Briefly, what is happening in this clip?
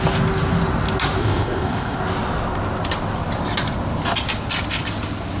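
Small plastic kit parts of a Strandbeest model clicking and tapping as pieces are slotted in and turned by hand to lock: scattered light clicks throughout, busier in a few short bunches.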